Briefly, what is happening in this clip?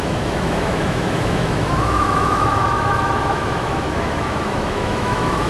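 Steady low rumble of an underground parking garage, with engines and ventilation blending together.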